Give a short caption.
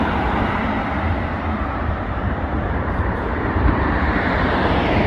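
City street traffic, with cars driving past one after another. Each car's tyre and engine noise swells and fades as it goes by, over a steady low rumble.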